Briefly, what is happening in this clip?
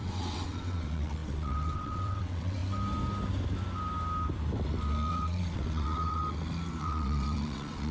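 Caterpillar wheel loader's diesel engine running under load with its reverse alarm sounding a steady series of beeps as it backs up.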